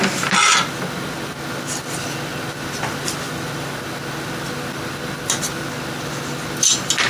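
Plastic model-kit sprue rustling as it is handled, about half a second in. Near the end, small wire clippers give a sharp snip as they cut a part off the sprue, followed by a few small clicks.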